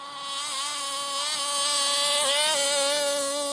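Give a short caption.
Stock 30.5 cc two-stroke engine of a petrol 1/5-scale RC car, fitted with a DOM V2 tuned pipe, running at high revs as the car drives toward and past.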